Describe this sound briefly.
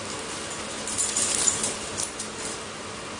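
A shirt's fabric rustling as it is handled and unfolded, with small clinks from metal bangle bracelets on the wrist.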